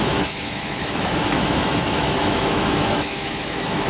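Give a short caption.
HiCAS F586HC high-speed edge banding machine running.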